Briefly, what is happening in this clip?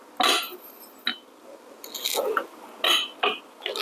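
Metal portafilter knocking and clinking against the grinder's portafilter fork as it is set in and pulled out. About half a dozen short, separate clicks, with no grinder motor running.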